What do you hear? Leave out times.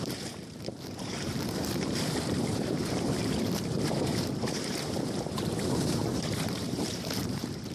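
Wind buffeting a phone microphone, with water sloshing as someone wades through shallow sea water.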